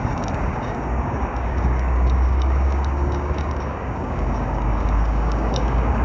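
Road traffic passing close by: cars driving along the road, a low rumble that swells about one and a half seconds in and again about four and a half seconds in.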